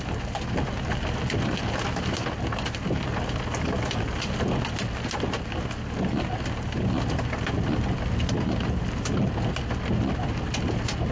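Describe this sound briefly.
Rain hitting a storm chasers' truck.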